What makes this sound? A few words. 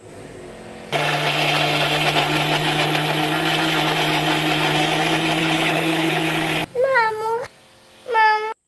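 blender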